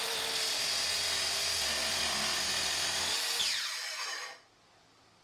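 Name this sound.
track saw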